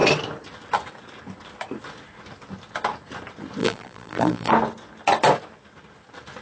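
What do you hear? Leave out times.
Tableware being handled: ceramic bowls and a metal ladle clinking and knocking against each other and the table in a handful of separate short clinks.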